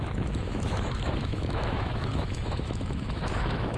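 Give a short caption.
Wind buffeting the microphone of a motorcycle riding at speed on a wet road in the rain, a steady loud rumble with the bike's running and tyre noise underneath.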